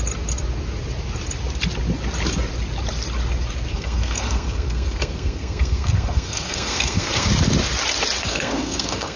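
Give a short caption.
Tall grass and reeds rustling, with scattered light clicks and clinks of spearfishing gear and some water sloshing in a shallow, reedy pool.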